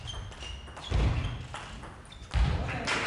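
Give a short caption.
Table tennis rally: the ball clicks off bats and table with short pinging rings, and two heavy thuds stand out.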